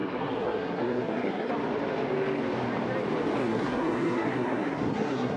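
A pack of Stadium Super Trucks' V8 engines running at race speed. Several engine notes overlap and shift in pitch as the trucks accelerate and pass.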